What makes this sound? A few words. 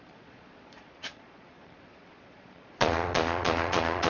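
handgun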